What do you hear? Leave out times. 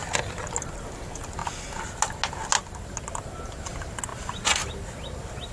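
Used engine oil draining from a Bajaj Platina's sump drain hole during an oil change, pouring and dripping into a plastic bottle.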